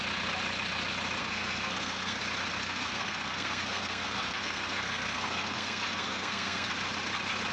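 Truck-mounted borewell drilling rig running, its JCB engine driving the rig's belts and pulleys: a steady mechanical din over a constant low engine hum.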